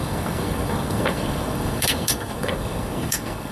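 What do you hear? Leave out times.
Scattered sharp clicks and small pops while a stranded wire end is tinned with a soldering gun.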